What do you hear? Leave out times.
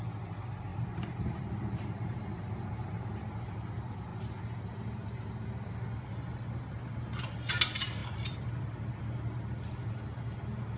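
Homemade magnet motor machine running: a steady hum from its spinning steel flywheels and crankshaft, driven by a small 12 V electric motor.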